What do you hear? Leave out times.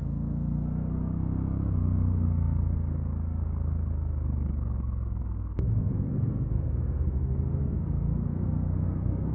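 Triumph Scrambler 1200 X's 1200 cc parallel-twin engine heard from on the bike while riding. Its pitch climbs and sags as the bike accelerates and slows, and drops suddenly a few times at gear changes.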